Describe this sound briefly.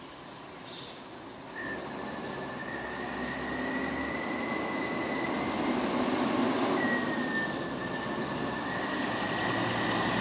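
A steady high insect drone.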